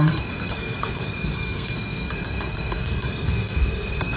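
Light, irregular clicking of a computer mouse button, single clicks and quick runs of two or three, as a window's scroll arrow is clicked.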